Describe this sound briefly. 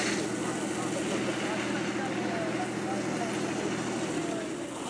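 Fire engine's pump engine running steadily while a hose jets water.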